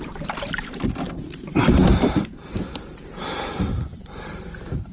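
A gaffed mahimahi being hauled aboard a plastic fishing kayak: a loud burst of knocking and rubbing about one and a half seconds in as the fish comes over the side, then quieter knocks and scraping as it is laid in the cockpit.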